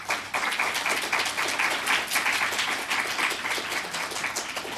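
Audience applauding: many hands clapping, starting at once and fading away near the end.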